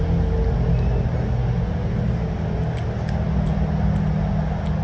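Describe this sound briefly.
A steady low mechanical hum, with a few faint light clicks over it.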